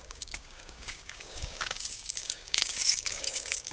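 A bunch of car keys jangling and clinking in the hand, with a series of short rattles and clicks from handling.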